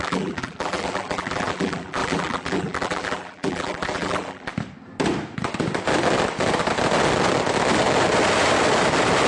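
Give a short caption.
Fireworks barrage going off: a dense, rapid string of loud bangs and crackles.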